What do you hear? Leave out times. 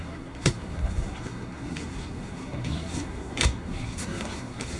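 Trading cards handled with gloved hands: scattered light taps and clicks as a stack of cards is picked up off the table and squared, over a steady low hum.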